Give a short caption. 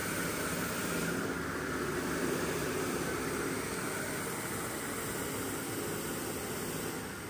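Rug-cleaning machinery running steadily.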